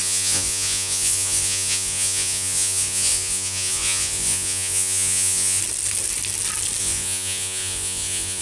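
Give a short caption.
Potato and chicken cutlets shallow-frying in a little oil in a nonstick pan: a steady sizzle with crackles.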